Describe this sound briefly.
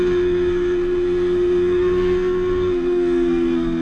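Sport motorcycle engine running at steady, high revs, heard from a camera mounted on the bike with a low rush of wind and road noise underneath.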